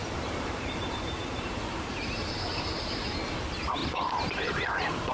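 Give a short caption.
Songbirds calling faintly over quiet rural ambience, a few short high notes and a brief high trill.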